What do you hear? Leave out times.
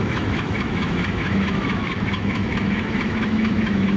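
Delaware-Lackawanna Alco diesel locomotives working under power, a steady, loud knocking engine drone with a fast, even beat.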